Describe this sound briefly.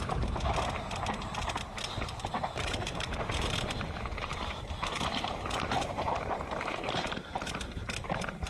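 Downhill mountain bike riding fast over rough trail, with tyres rumbling over dirt and rocks and wind on the microphone. Frequent sharp clicks and knocks come from the bike, including popping that the rider puts down to a faulty damper in the RockShox Zeb fork.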